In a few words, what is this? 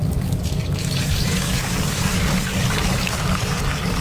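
running water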